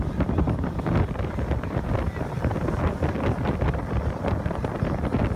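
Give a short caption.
Outboard motor running steadily at speed while towing an inflatable tube, with heavy wind buffeting the microphone.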